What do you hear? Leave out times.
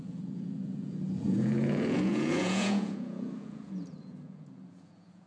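Ford F-150 pickup's engine revving as the truck accelerates past.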